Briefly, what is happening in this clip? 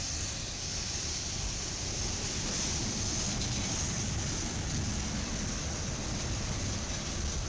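A freight train rolling past close by, its wheels squealing on the rails over a steady rumble.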